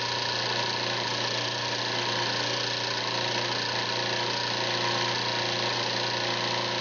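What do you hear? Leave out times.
Motor-driven shop press running steadily while its ram pushes a bearing off a tractor transmission shaft through a bearing puller.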